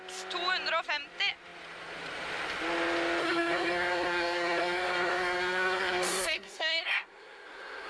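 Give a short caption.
Rally car engine heard from inside the cabin, pulling hard with its pitch slowly climbing through each gear.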